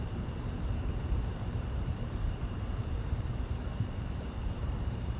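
Night insect chorus, crickets or katydids, holding one steady high-pitched trill over a continuous low rumble.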